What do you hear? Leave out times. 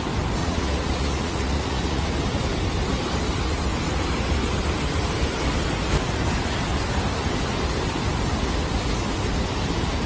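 Cyclone wind and storm surf on a flooded shore: a loud, steady rush of noise, with a heavy low rumble of wind buffeting the microphone.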